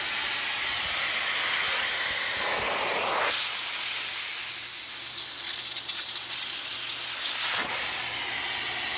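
Upholstery-cleaning extractor running, with a steady hiss of suction through a clear plastic upholstery hand tool over fabric and a low hum underneath. The hiss turns sharper and brighter from about three and a half seconds in until about seven and a half seconds in.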